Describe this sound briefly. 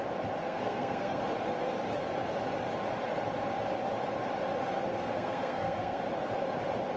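A Bombardier T1 subway car running at speed, heard from inside the cabin: steady wheel-on-rail running noise with a constant hum, unchanging in level.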